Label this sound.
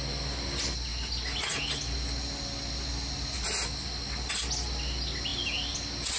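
metal tubing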